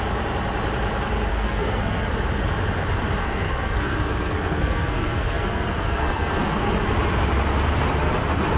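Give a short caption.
A truck engine idling steadily: a loud, even, low rumble.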